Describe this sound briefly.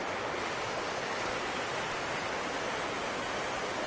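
Mountain river rushing steadily through a narrow gorge: the Radovna's water running as an even, continuous wash.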